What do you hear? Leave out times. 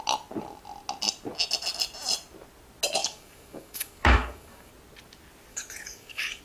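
Close-miked mouth sounds of a man drinking a glass of somaek (soju mixed with beer): swallowing, lip smacks and small clicks.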